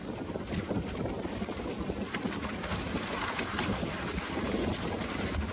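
Wind of about 25 knots buffeting the microphone over the rush and splash of choppy water, rising and falling in gusts.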